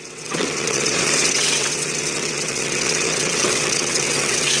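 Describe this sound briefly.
Small gasoline engine of a portable water pump running steadily, feeding water through a sluice box, with water rushing over the sluice.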